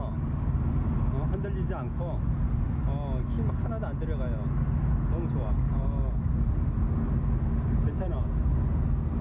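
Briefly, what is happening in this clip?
Used Ford Transit van driving at road speed, its engine and road noise heard from inside the cab as a steady low drone. The van runs without shaking, and the seller judges the engine and gearbox to be fine.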